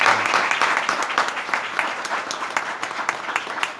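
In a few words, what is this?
applause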